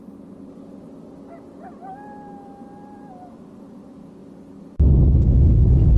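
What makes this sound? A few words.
animal call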